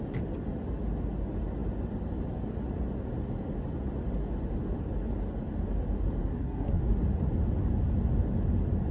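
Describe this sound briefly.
Road and engine noise heard inside a moving car.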